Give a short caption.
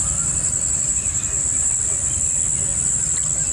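Insects chirring in one steady, high-pitched drone, over a low, even rumble.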